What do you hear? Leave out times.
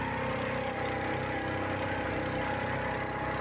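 Small red motor at the stern of a wooden river boat, running steadily under way and pushing the boat along.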